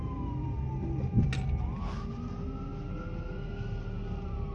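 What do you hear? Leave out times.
Ambulance siren in wail mode.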